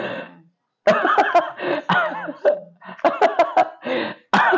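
People laughing, in several bursts with a short pause about a second in, with breathy outbursts between the laughs.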